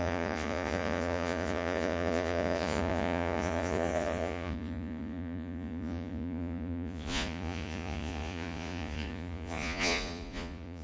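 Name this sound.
lathe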